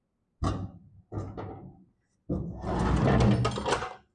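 Steel mower deck from a 1989 Craftsman lawn tractor being tipped up onto its side on a steel diamond-plate workbench. Two short knocks come first, then a longer, louder scraping clatter about two and a half seconds in.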